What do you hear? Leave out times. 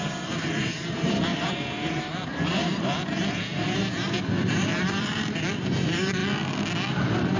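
Small dirt bike engines revving.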